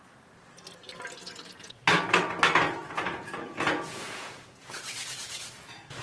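Water pouring from a plastic water can into an aluminium kettle, then the kettle being handled and set down on a metal wood stove.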